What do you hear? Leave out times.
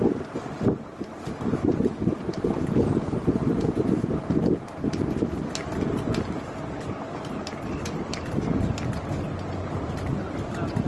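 Wind buffeting the microphone from the open side of a moving resort shuttle cart, in uneven gusts, with a few sharp knocks and rattles as the cart runs over paving.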